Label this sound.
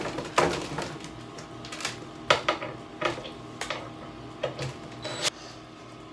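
wooden boards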